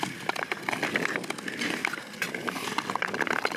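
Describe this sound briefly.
Long-distance Nordic skate blades scraping and gliding on natural lake ice, stroke after stroke, with many short sharp scratching strokes.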